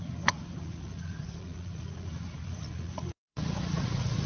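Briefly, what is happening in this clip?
Outdoor background.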